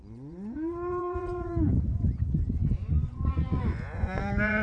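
Cattle mooing. One call rises in pitch and then holds for about a second and a half, a short call comes around three seconds in, and another long, steady call starts just past four seconds.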